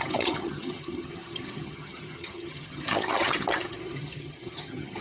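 Water sloshing and trickling in a steel pot as whole cabbage leaves are pushed down into the boiling water to blanch, with a few short splashes about three seconds in.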